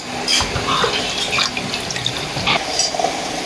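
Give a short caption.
Cut okra knocked off a plastic cutting board with a kitchen knife into a stainless steel bowl of water and washed by hand: scattered clinks and knocks against the metal bowl and sink with splashing water.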